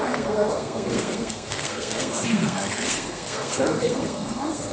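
Indistinct chatter of many people talking at once, with a few light clicks.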